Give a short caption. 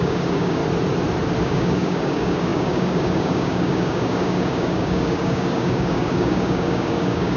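Spiral freezer's evaporator fans running.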